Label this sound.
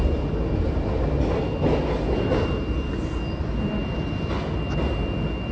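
subway train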